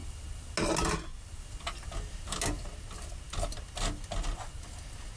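Chicken pieces tipped from a bowl into a pan on the hob with a short loud clatter about half a second in, then a wooden spoon stirring the pan, knocking against it in short irregular taps.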